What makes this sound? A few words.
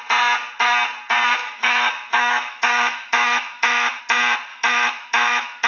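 fire alarm horn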